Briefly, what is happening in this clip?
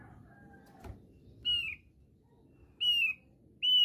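Thick-billed opior (opiyor paruh tebal) singing.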